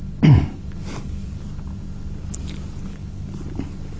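A single short cough from an elderly man, about half a second in, over a low steady hum.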